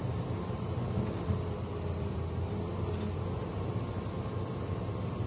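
Hitachi hydraulic excavator's diesel engine running steadily under load as the boom and bucket work, with a light knock at the start and another about one and a half seconds in.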